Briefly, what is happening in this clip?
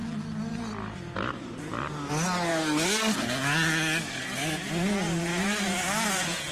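Motocross bike engine revving, its pitch rising and falling again and again as the throttle opens and shuts.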